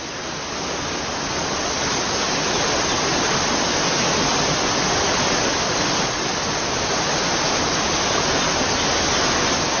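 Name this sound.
rushing water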